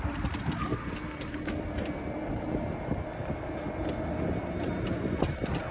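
Wind rumbling on the microphone and a bicycle rattling as it rides along a concrete bike lane, with a scatter of small clicks and one sharp clack about a second before the end.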